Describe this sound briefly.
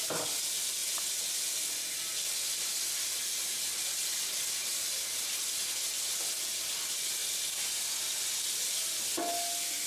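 Kitchen tap running steadily into a stainless steel sink while a knife and cutting board are washed with soap.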